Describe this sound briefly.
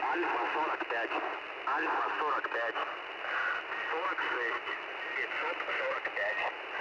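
Russian voice message from the military radio station 'The Squeaky Wheel' (Al'fa-45), received on shortwave: a voice reading out a call sign and number groups, narrow and tinny, under a steady hiss of radio static.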